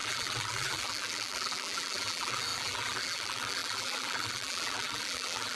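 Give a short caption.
Electric hand mixer running steadily in three long stretches with short pauses between, its beaters whipping egg whites and sugar in a bowl into meringue foam.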